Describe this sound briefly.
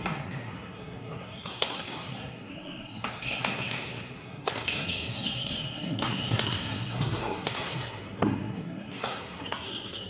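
Badminton doubles rally.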